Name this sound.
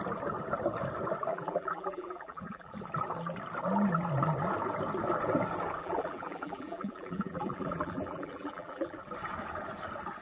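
scuba bubbles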